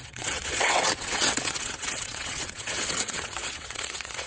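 Thin clear plastic packaging bag crinkling as hands pull and unwrap it from around a small cosmetic pouch. The crackling is loudest about a second in and again around a second and a half.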